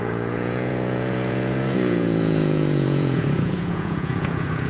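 Small youth dirt bike engine approaching, its note rising steadily as it accelerates. About two seconds in the rider lets off the throttle and the pitch falls away, settling to a steady idle near the end as the bike stops.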